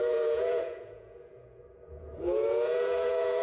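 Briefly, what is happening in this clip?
Shay geared steam locomotive whistle blowing a series of long blasts, several tones sounding at once, with short breaks between them. A rush of steam hiss comes just before the first blast.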